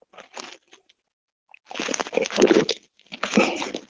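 Plastic drink bottle crinkling and crackling in the hand as a man drinks from it, in a few short spells about two seconds in and again near the end.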